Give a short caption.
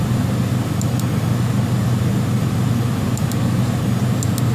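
Computer mouse clicking several times, some clicks in quick pairs, over a steady low hum.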